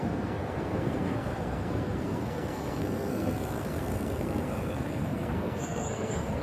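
Steady city street background noise, a constant hum of road traffic, with faint short tones near the end.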